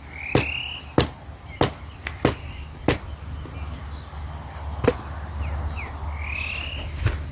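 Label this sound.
impacts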